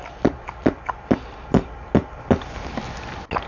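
Close-miked wet chewing of juicy orange segments: regular mouth clicks about two or three a second, stopping about two seconds in.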